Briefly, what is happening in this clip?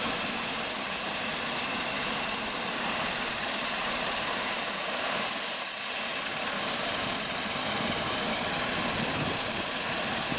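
Air-ambulance helicopter running on the ground before lift-off: its turbine engine runs steadily and the main rotor turns with an even rush, with a thin high turbine whine on top.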